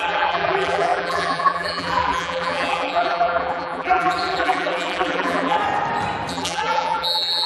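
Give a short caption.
Basketball being dribbled on a hardwood gym floor during play, with players and spectators calling out and the sound echoing around a large gymnasium.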